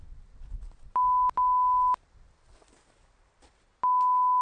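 Three loud, steady beeps at a single pitch, the first two almost back to back about a second in and the third near the end: censor bleeps laid over the sound track.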